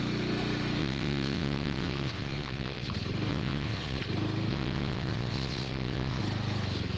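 Small motorcycle engine running at low speed, its note easing off and picking up again a couple of times.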